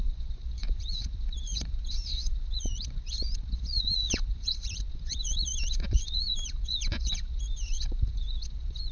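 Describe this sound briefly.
Rapid, high-pitched mouse-like squeaks: many short squeaks that bend up and down in pitch, in quick strings with brief pauses, typical of a mouse-squeak call used to lure a fox. A low rumble runs underneath.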